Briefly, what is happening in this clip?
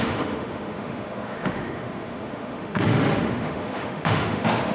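A basketball hitting the hoop and bouncing on a hardwood gym floor, every thud echoing.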